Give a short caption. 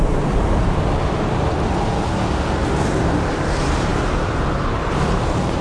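Rushing wind.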